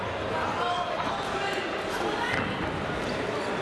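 Shouting voices echoing in a large hall, with several dull thuds of gloved punches and kicks landing during a kickboxing exchange.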